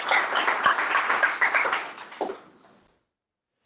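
Audience applauding, the clapping thinning out to a few separate claps and stopping about two and a half seconds in.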